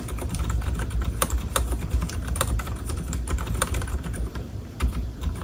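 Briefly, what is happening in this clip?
Continuous steady typing on a Hansung GK787SE OfficeMaster full-size mechanical keyboard with lubed, low-noise non-clicky Hawk switches: a dense run of soft, muted keystrokes with a 'todok' sound.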